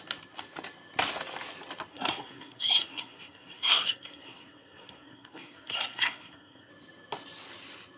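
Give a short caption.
Hard plastic clattering and clicking as a toy train set is unpacked by hand: a plastic tray and snap-together plastic track pieces knocking and being pulled out, with short bursts of packaging rustle in between.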